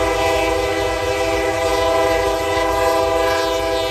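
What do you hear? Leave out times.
Freight cars, covered and open hoppers, rolling past with a steady rumble and wheel clatter.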